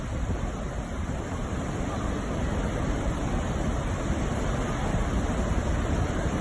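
Muddy floodwater pouring over a wide rocky waterfall, a steady, unbroken rush of water.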